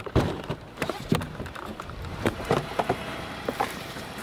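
Footsteps on gravel strewn with pine needles: a series of irregular sharp crunches and knocks.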